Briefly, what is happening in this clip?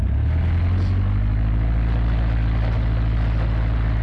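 Dump truck engine revved up and held at high revs to drive the hydraulic hoist as the tipper body lifts to dump its load of soil.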